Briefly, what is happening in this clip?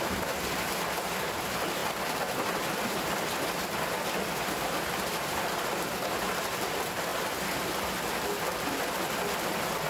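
Rain falling steadily on a corrugated metal roof: a dense, even hiss that does not let up.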